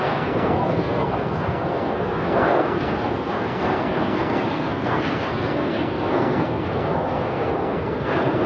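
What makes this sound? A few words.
jet aircraft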